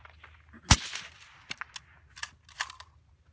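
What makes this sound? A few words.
rifle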